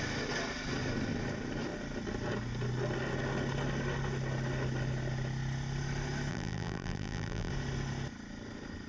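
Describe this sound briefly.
2004 Suzuki Eiger 400 ATV's single-cylinder engine running steadily as the four-wheeler drives with its snow blade.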